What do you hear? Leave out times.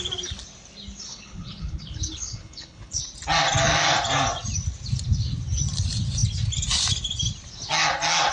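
Goats bleating behind the pen's wire mesh, about six short calls spread out.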